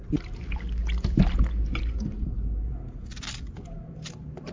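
Knife cutting peeled breadfruit, with wet pieces dropping into a steel bowl of water and a short splash about three seconds in.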